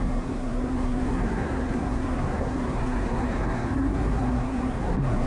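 Steady low background hum with a faint held tone, and one brief short sound about five seconds in.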